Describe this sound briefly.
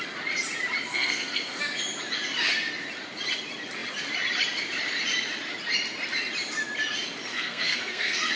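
Chorus of many tropical rainforest birds calling at once: a dense, continuous tangle of short chirps, squawks and squeals overlapping throughout.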